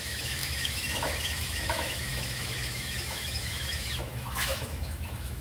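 A steady low hum, with a short splash about four seconds in as a baited fishing rig drops into the water.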